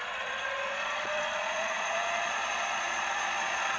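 Electric starter motor cranking the rotor of a Williams WR27-1 turbine APU, a whine that rises steadily in pitch and levels off. It is a soft start at 24 V through a resistor bank, before the contactor is closed for full power.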